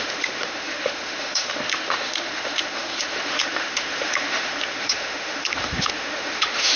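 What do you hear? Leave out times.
Close-up eating sounds: chewing and lip smacking as chicken is torn apart by hand and eaten, many sharp irregular mouth clicks.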